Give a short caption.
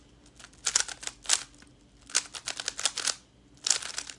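Rapid bursts of clicking and clacking from stickered plastic 3x3 speed cubes being turned fast in speedsolves.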